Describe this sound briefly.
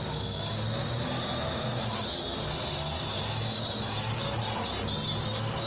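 Small DC gear motors of a homemade RC truck whining steadily as it drives and turns on a concrete floor.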